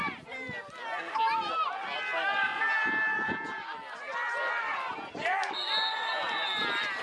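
Several voices shouting and yelling over one another at a football game, with long drawn-out yells in the middle and again near the end.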